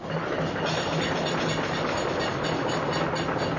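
Audience clapping loudly as a vote for answer A, a dense run of irregular claps that builds about a quarter second in.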